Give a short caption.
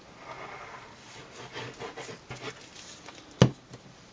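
Paper and cardstock rustling and sliding on a craft table as a glued card panel is handled and pressed down.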